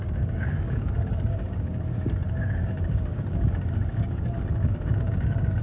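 Crab pot puller running steadily as it winches a crab pot up: a low motor rumble with a faint, slightly wavering whine.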